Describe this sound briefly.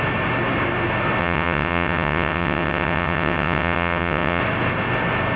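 Loud, steady rushing noise of room fans and air conditioning, heavily amplified, with a low hum and a thin, steady high whine running through it.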